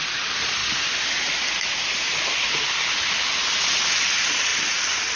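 Steady outdoor hiss, swelling slightly around the middle and easing near the end, with one faint click about one and a half seconds in.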